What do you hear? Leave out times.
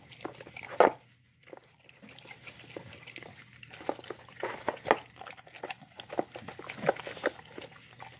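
A Shar-Pei and pit bull mix dog eating soft, wet food of chicken, vegetables and broth-soaked rice from a plastic bowl: irregular chewing, smacking and licking, with a few sharper clicks now and then and short pauses.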